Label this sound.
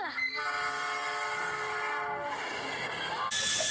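train horn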